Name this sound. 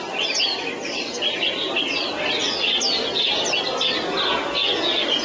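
bird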